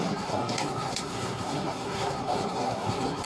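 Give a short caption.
A 350 cubic-inch small-block Chevy V8 with headers and Thrush dual exhaust idling steadily at about 1,000 rpm, heard from inside the cabin. A few sharp clicks sound over it.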